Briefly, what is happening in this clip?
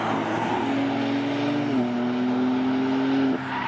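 Toyota GR Yaris's turbocharged three-cylinder engine accelerating hard away up the track.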